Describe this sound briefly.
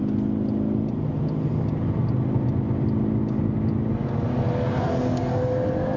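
Volkswagen Golf GTI Edition 35's turbocharged four-cylinder engine pulling hard on track, heard inside the cabin with road and tyre noise.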